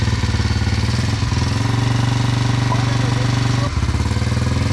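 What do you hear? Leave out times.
A motorcycle engine running.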